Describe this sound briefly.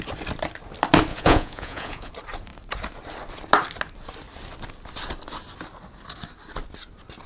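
Packing tape torn from the top of a cardboard box.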